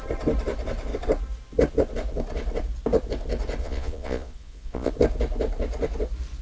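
Scratch-off lottery ticket being scratched: quick back-and-forth scraping strokes rubbing off the coating, in several short bursts with brief pauses between them.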